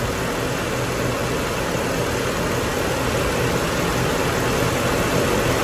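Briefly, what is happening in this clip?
Hyundai 4.6-litre V8 engine idling steadily, heard from under the open hood.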